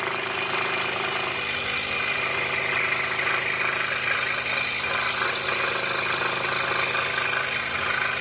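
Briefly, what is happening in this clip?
DeWalt scroll saw running steadily, its blade reciprocating as it cuts through 3/4-inch poplar along a curved puzzle pattern, with a few brief dips in level.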